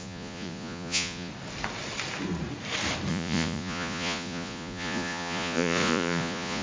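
Handling noises of a plastic bag of soil and small objects on a table: a sharp click about half a second in, then scattered rustling and light knocks as things are picked up and set down.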